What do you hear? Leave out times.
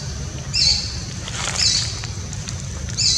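A bird calling over and over.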